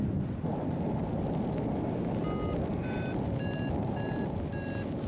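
Steady wind rush on the microphone. From about two seconds in, a paragliding variometer gives short climb beeps a little under two a second, signalling that the glider is still going up in lift.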